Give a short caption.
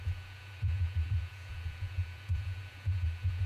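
A paintbrush dabbed repeatedly onto a craft surface, stippling paint onto paper leaf shapes: dull, irregular low taps in quick runs with short pauses.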